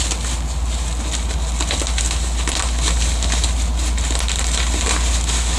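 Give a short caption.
Plastic bubble wrap twisted and squeezed by hand: irregular sharp pops in clusters over constant crinkling of the plastic.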